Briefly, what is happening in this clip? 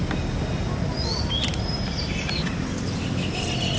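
Birds chirping in short repeated notes over a steady low outdoor rumble, with a few sharp clicks.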